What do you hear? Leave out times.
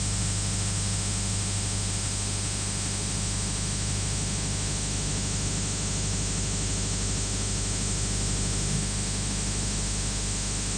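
Steady hiss with a low electrical hum beneath it and no other sound: the noise floor of an analogue video tape transfer.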